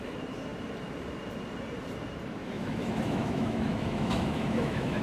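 New York City subway train running, heard from inside the car: a steady low rumble that grows louder about two and a half seconds in.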